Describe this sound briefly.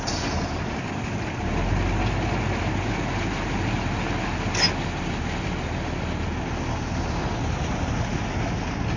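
Engine of a tubewell boring rig running steadily while it drills and pumps water.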